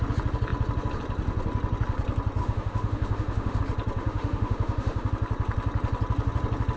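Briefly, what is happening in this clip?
Royal Enfield Classic 350's single-cylinder engine running steadily as the motorcycle rides over a rough, stony dirt track.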